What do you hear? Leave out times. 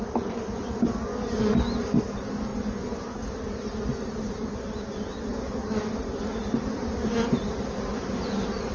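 Honey bees buzzing in a steady hum around opened hives.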